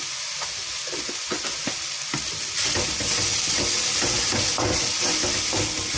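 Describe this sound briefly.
Soya chunks frying in coconut oil in a metal kadai, a soft steady sizzle.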